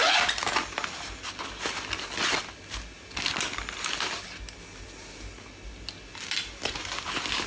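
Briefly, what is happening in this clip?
Plastic bags rustling and crinkling as they are handled and opened, in irregular bursts with a few sharp clicks.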